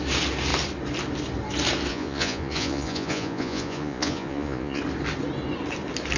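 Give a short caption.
Crumpled baking paper crinkling and rustling as hands spread it and tuck it over a glass baking dish, in a run of short, irregular crackles.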